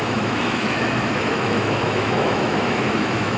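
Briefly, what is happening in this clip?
R179 subway train moving slowly through a station, with a steady low hum from the car's motors and equipment.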